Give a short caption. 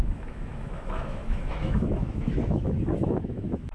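Pickup truck rolling slowly across a gravel lot.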